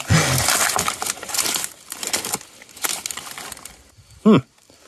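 Dry grass and brush rustling and crackling in uneven patches as a freshly sawn log is picked up and handled with gloved hands. A brief grunt near the start and a short hum about four and a half seconds in.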